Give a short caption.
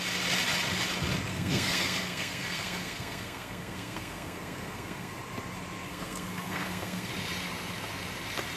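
Tropical-storm wind and rain heard through a closed, rain-spattered window, with a steady low hum underneath.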